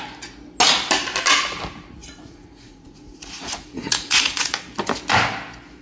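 Kitchen knife cutting a tender calabaza squash with a firm rind into pieces: softer scraping as the blade works through the flesh, and several sharp cracks as it breaks through, four loud ones in all.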